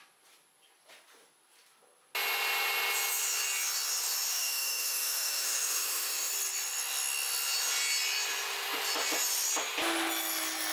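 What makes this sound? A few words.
table saw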